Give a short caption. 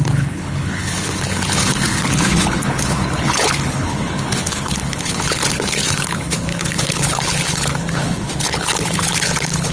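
Hands crushing and kneading soft charcoal pieces under water in a bowl, which keeps sloshing and splashing, with irregular crackly squelches as the pieces crumble.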